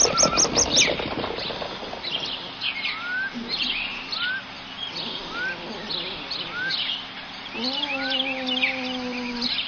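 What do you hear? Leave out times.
Birds chirping and calling throughout.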